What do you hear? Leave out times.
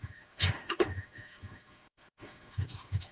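Wooden craft sticks clicking as they are set down on a table and against one another: about five sharp, faint clicks at uneven intervals.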